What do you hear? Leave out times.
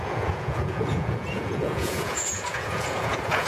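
Heavy demolition machinery running.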